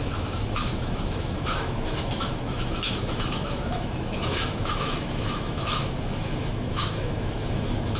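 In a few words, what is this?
clicks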